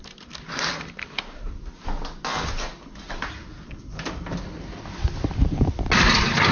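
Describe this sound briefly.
Kitchen handling sounds: a glass bowl and a metal sheet pan knocking and clinking while battered cauliflower florets are set on the parchment-lined pan.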